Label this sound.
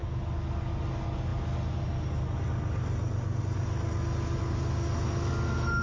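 diesel locomotive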